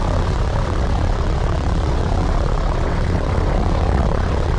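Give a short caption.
Piper Pawnee tow plane's piston engine and propeller running steadily at low power while taxiing after landing.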